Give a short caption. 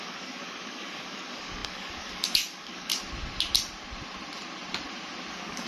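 Steady background hiss.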